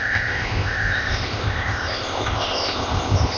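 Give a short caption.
Outdoor ambience by a canal.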